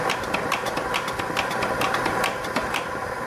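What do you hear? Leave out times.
Electric coffee burr grinder running, grinding a dose of espresso beans with many sharp crackles.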